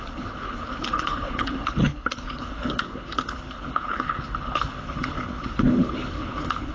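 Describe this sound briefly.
Underwater sound of a swimming pool during an underwater hockey game.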